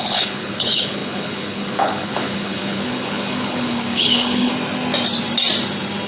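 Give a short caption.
Steel ladle stirring a thin curry gravy in a steel pot, with several sharp clinks of metal on metal.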